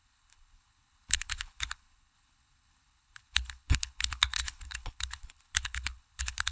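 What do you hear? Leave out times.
Typing on a Cherry MX mechanical keyboard: fast runs of clacking keystrokes broken by short pauses.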